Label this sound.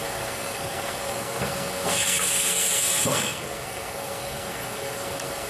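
CNC mill spindle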